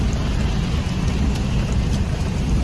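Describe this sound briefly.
Rain falling on a car, heard from inside the cabin, over the steady low rumble of the car's idling engine.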